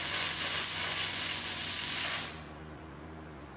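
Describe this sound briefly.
Electric arc welding on steel plate.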